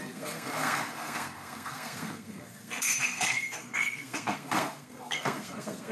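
Metal pots, plates and cutlery clinking: a handful of sharp clinks, several with a brief high ring, coming from about halfway through.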